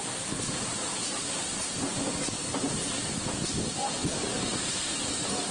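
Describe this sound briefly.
GWR 57xx-class pannier tank steam locomotive working a train, heard from beside the cab.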